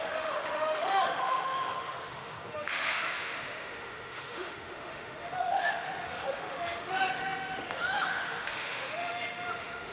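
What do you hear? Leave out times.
Voices calling out across an indoor ice hockey rink, with scattered sharp knocks of sticks and puck.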